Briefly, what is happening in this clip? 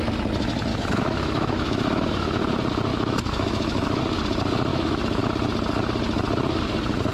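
Motorcycle engine running.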